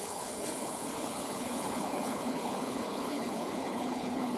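ÖBB Railjet double-set passenger train rolling into the station, wheels running on the rails, with a steady low tone from the traction gear setting in after about a second and a half.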